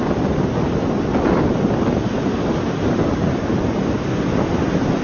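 Wind buffeting an outdoor camera microphone: a steady rushing noise with no tone in it.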